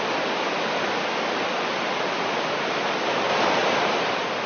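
Woodland stream rushing over rocks: a steady, even rush of water that swells a little about three seconds in.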